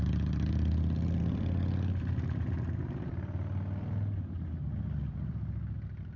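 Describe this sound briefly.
Motorcycle engine running with wind and road noise. It stays steady.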